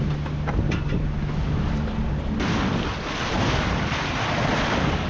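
Water rushing along a sailboat's hull under way, over a steady low hum. About two and a half seconds in, the sound switches abruptly to wind buffeting the microphone over the wash of the sea.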